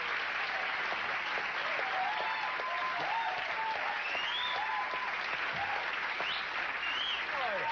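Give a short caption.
Studio audience applauding and cheering steadily, with shouts and whoops rising and falling over the clapping.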